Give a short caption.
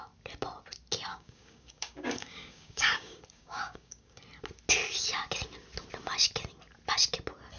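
A girl whispering in Korean, talking steadily with short pauses.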